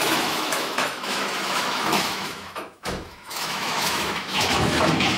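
A large plastic storage tote being pulled out through a doorway and moved across a wooden floor: scraping and rustling with a few knocks.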